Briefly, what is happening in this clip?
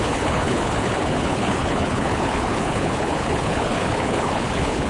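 Mountain stream rushing over rocks: a steady, even wash of running water.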